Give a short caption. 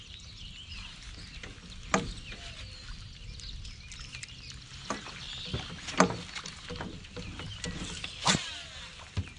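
Water splashing at the side of a canoe as a hooked fish thrashes at the surface and is landed.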